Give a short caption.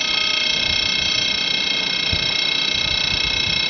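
Warning bells of a French level crossing ringing as one continuous, steady, high ringing tone, warning that a train is approaching.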